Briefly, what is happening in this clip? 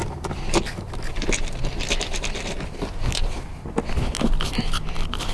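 Screwdriver work on the Torx 16 screws that hold a minivan's front door trim panel: irregular small clicks and scrapes of the tool against screw heads and plastic trim.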